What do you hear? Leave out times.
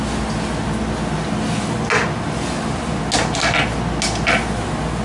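Small glass perfume-oil bottles clinking and being set down on a hard countertop.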